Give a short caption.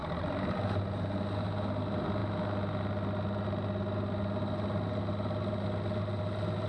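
Bass boat's Mercury outboard motor running steadily.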